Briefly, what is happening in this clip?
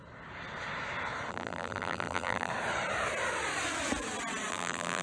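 Two Canadair CL-41 Tutor jets, each with a single J85 turbojet, passing low overhead in formation.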